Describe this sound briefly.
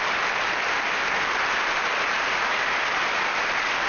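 Steady, sustained applause from a concert hall audience.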